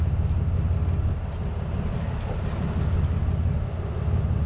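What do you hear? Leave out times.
Tow truck's engine and hydraulic winch running steadily under load, the winch cable pulling the food truck out: a loud, even low rumble with faint clicking above it that comes and goes.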